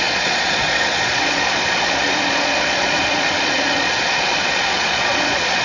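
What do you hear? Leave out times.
CNC router spindle running at high speed, its bit engraving letters into a wooden board: a steady high whine mixed with cutting noise.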